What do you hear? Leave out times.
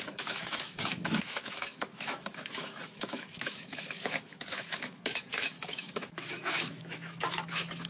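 Metal shovel blades scraping and clinking against bricks and rubble, with loose bricks and debris clattering, in quick irregular strokes.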